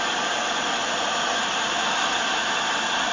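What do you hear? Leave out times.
Black & Decker HG 991 heat gun switching on and running steadily with a hot-air fan rush, shrinking heat-shrink tubing onto a cable end.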